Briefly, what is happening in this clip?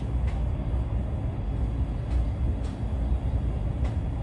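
Inside the passenger car of a high-speed train running at speed: a steady low rumble with faint scattered clicks.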